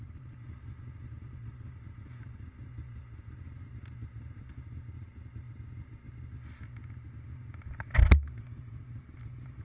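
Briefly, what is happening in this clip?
Snowmobile engines idling with a steady low hum.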